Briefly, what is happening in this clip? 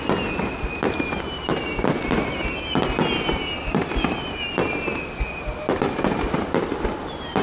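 Extra-large star mine fireworks salvo.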